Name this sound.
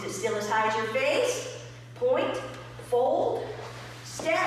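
woman's voice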